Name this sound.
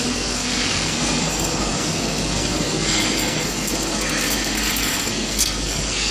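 metal strike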